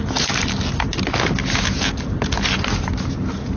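Plastic and cardboard food packaging rustling and knocking as items are picked up and shifted around in a pile, in short scattered strokes over a steady low hum.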